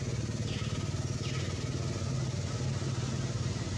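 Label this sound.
engine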